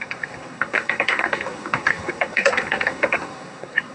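Typing on a computer keyboard: a few scattered keystrokes, then a quick dense run from about a second in until shortly before the end.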